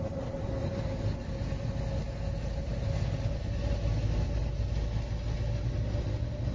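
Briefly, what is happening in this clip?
Truck running at road speed, heard from inside the cab.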